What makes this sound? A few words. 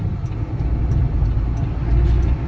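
truck engine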